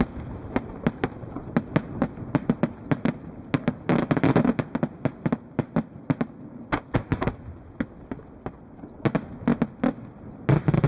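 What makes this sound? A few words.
fireworks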